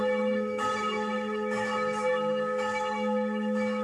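A bronze church bell ringing, struck about once a second, each stroke renewing a long, sustained hum under a cluster of higher ringing tones.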